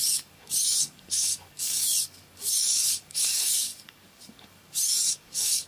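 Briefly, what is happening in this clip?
Modified SG90 micro servo motor whirring through its 3D-printed PLA gear train and rack in about ten short bursts. Each burst is the linear actuator travelling to a new position set by the servo tester's knob.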